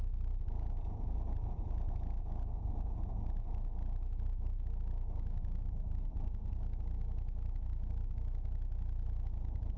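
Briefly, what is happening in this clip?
Datsun 620 pickup's swapped KA24DE four-cylinder engine, carbureted on a Weber 38 with hot cams, idling steadily while warming up after a cold start, heard from inside the cab.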